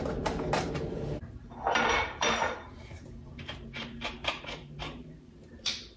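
Kitchen things handled on a countertop: plastic measuring spoons and a small spice jar clicking and tapping, with a louder knock about two seconds in as a glass measuring cup is set down. Light clicks follow as the plastic cap is twisted off a bottle of white vinegar, over a faint steady hum.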